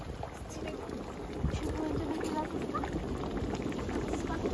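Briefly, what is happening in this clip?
Fumarole field with steam vents and hot mud pools, hissing and bubbling steadily.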